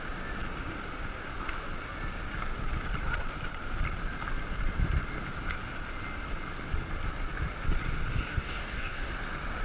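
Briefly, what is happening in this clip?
Wind rushing over the microphone of a handlebar-mounted camera on a moving bicycle, with the tyres rolling on wet pavement. A steady low rumble and a constant hiss, with a few small ticks and rattles.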